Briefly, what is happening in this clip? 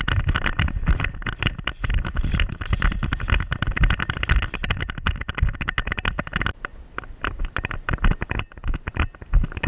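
Irregular knocking and rustling of a harness-mounted action camera jostled on the back of a Scottish deerhound as the dog moves from the lake onto grass and runs, with its shaggy fur brushing against the microphone.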